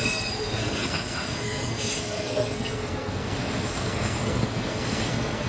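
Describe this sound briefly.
Freight train of autorack cars rolling past, steel wheels squealing in thin high tones over the steady rumble and clatter of the cars.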